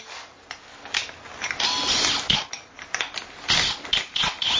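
Ratcheting keyless chuck of a cordless hammer drill being twisted by hand to clamp an auger bit, clicking and rasping in uneven spurts.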